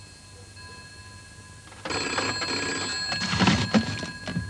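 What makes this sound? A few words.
bell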